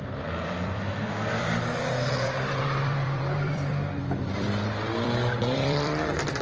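Car engine running hard as the car drives past, its pitch climbing in a rev about five to six seconds in.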